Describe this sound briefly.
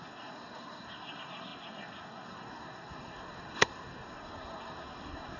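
A pitching wedge striking a golf ball.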